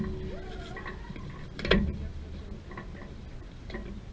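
Fire hose being pulled off a fire apparatus's hose bed: a single sharp knock about two seconds in and a few lighter clicks and taps.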